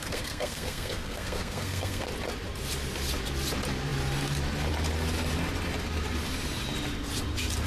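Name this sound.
scraping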